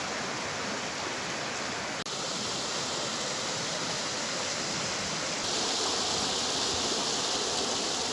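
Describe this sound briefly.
Shallow creek rushing over rocks and small riffles, a steady noise of flowing water.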